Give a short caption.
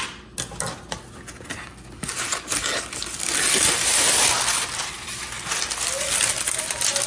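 Parchment paper being pulled off its roll and handled over a metal baking sheet: a few sharp clicks and taps first.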